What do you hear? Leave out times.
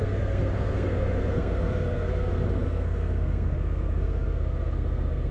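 Yamaha TDM900's parallel-twin engine running steadily under the rider, its low engine note shifting in pitch a few times as the speed changes.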